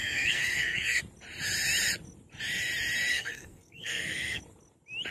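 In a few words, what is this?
kite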